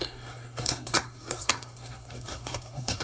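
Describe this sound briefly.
Irregular light clicks and rustles of small objects being handled, over a steady low hum.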